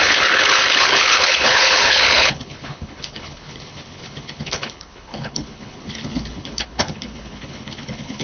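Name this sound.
wrench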